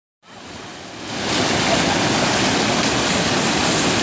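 Floodwater pouring over a low concrete check dam and churning in the pool below: a steady rushing that fades in about half a second in and reaches full loudness a second later.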